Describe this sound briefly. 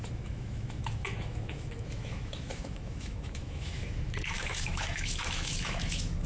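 Water sloshing and splashing in a plastic basin as a hand scoops and pours it over a baby monkey being washed, in irregular splashes and drips.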